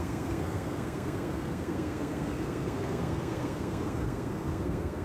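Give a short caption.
Sea surf breaking and washing up a sandy beach, with wind on the microphone.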